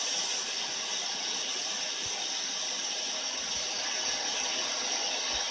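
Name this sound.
TV static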